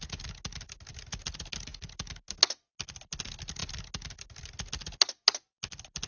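Fast typing on a computer keyboard: a dense clatter of keystrokes that breaks off briefly twice, with a few louder single clicks in the pauses.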